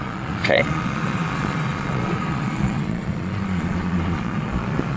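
Steady low hum of a car's engine and road noise heard from inside the cabin while driving.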